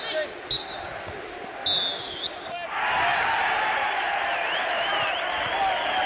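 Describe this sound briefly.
A football kicked on an artificial pitch.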